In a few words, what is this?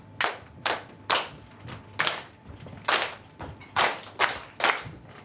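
clapping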